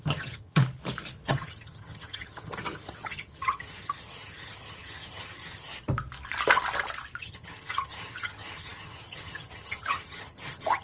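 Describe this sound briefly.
Large wet sponge being rubbed with a bar of Play-Doh soap and squeezed in a sink of shallow water: wet squishing, splashing and dripping in irregular bursts.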